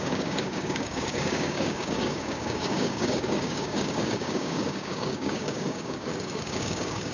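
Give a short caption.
A small rescue boat's outboard motor running as the boat breaks through inch-thick ice, with continuous crackling and crunching of the breaking ice.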